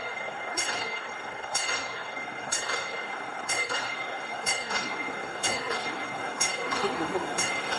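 Level-crossing warning bell ringing with evenly spaced strokes, about one a second, each ringing out briefly. Under it the Bombardier Talent BR 643 diesel railcar approaches, and its noise starts to swell at the very end.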